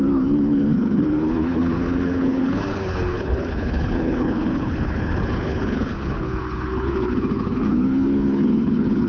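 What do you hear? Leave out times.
Honda CR250 two-stroke dirt bike engine under hard riding, its pitch rising and falling again and again as the throttle is opened and closed and the gears are run through.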